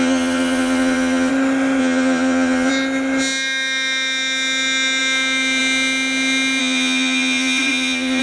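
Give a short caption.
Table-mounted router running at full speed with a steady high whine, its Wood River 45-degree lock miter bit cutting the profile into the edge of a poplar board as it is pushed along the fence.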